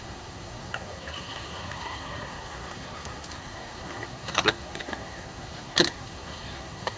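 Water poured from a small pot into a cup, a trickling stream lasting about a second and a half, followed by two sharp clinks about a second and a half apart, the loudest sounds.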